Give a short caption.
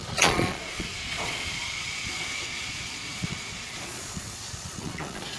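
Ty2 steam locomotive standing with steam hissing steadily, venting low around the cylinders.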